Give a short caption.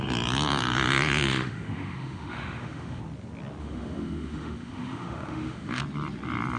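Motocross dirt bike engines revving on the track.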